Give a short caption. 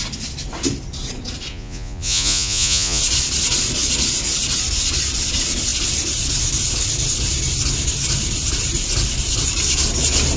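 Fine-grit sandpaper rubbed by hand over a steel knife blade in quick back-and-forth strokes: a steady scratchy hiss.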